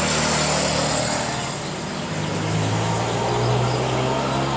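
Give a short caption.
A motor vehicle driving past.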